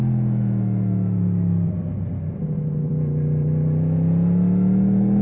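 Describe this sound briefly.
Yamaha MT-10's crossplane inline-four engine pulling along on the road, its pitch climbing and falling several times as the throttle opens and closes through the gears, with wind rush underneath.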